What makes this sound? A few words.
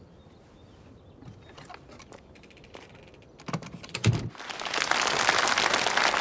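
applause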